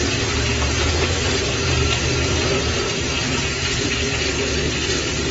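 Boiler circulator pump running steadily: a low hum with water rushing through the heating pipes, the zone calling for heat before the burner has lit.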